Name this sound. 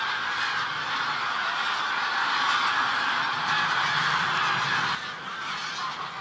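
birds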